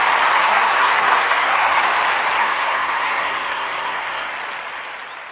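Crowd applause, a dense even clapping that fades away toward the end.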